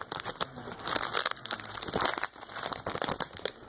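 Foil wrapper of an opened Pokémon trading-card booster pack crinkling in the hands as the cards are slid out, a run of irregular crackles that is loudest in the middle.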